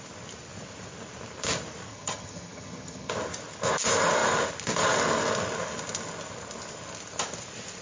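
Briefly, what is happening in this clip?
Wood fire of logs and pine cones burning in an open stove, crackling with scattered sharp pops.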